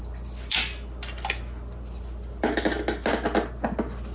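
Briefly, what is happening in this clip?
Light clicks and scrapes of a hand screwdriver turning out the screws of a Predator 3500 generator's side panel.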